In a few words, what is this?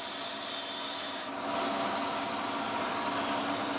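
bandsaw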